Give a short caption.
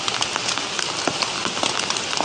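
Rain falling on foliage: a steady soft hiss with many sharp, close drops ticking irregularly throughout.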